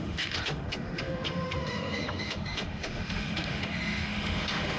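A run of sharp clicks and knocks in the first three seconds, over low wind rumble and thin steady whining tones from a small electric RC airplane flying overhead.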